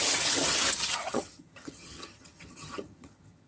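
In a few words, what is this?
plastic wrapper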